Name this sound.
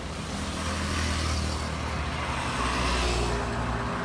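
truck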